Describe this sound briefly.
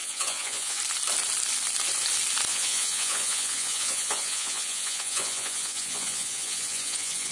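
Sliced onions sizzling in hot oil in a metal kadhai, with a spatula stirring and scraping them against the pan.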